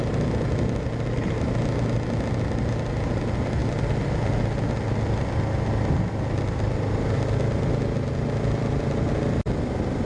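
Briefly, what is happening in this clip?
Kawasaki KLR650's single-cylinder four-stroke engine running at a steady pace while riding, with wind and road noise on the microphone.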